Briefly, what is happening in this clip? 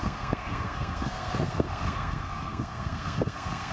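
Fendt 942 tractor's diesel engine running steadily under load while pulling a Massey Ferguson 2290 big square baler through the field, with a steady whine above the engine rumble. Irregular short low thuds sound throughout.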